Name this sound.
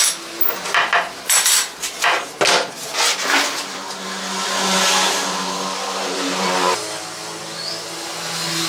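workshop handling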